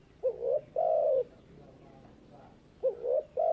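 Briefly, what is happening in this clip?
Male spotted dove (tekukur) in breeding condition cooing: a short phrase of a few quick notes ending in a fuller coo.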